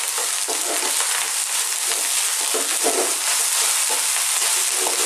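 Rice and egg sizzling steadily as they fry in a pan on very high heat, while a plastic spatula stirs and turns them over.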